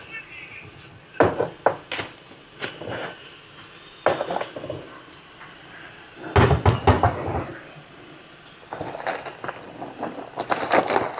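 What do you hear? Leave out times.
Household things being rummaged through: scattered knocks and clunks.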